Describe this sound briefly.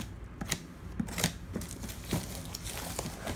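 A utility knife slitting the packing tape and cardboard of a parcel: irregular scraping cuts and sharp clicks.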